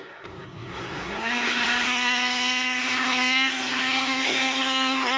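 Racing snowmobile engines. A fading engine sound gives way about half a second in to two drag-racing snowmobiles launching off the start line: their engines rev up steeply in pitch and then hold at full throttle as the sleds accelerate past.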